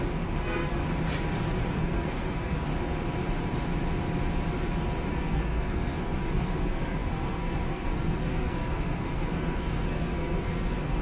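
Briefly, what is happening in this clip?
TTC Flexity streetcar running on its rails: a steady low rumble with a constant electric motor whine, and a few brief high squeaks from the wheels and track.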